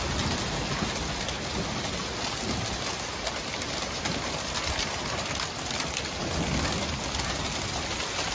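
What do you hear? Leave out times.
Small hail mixed with rain falling on a wooden deck: a dense, steady patter of tiny hits over a constant hiss.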